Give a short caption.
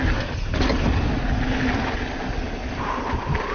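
Mountain bike ridden downhill on a dirt trail: wind rushing over the camera's microphone and knobby tyres rolling on dirt, with several sharp knocks and rattles from bumps.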